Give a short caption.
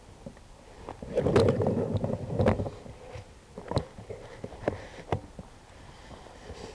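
Handling noise of a rifle with a mounted thermal scope as it is moved: scattered clicks and knocks.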